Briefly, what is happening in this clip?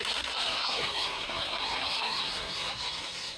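Small electric RC car driving over gravel and dry leaves: motor whine and tyre noise coming in stretches as it speeds up and slows.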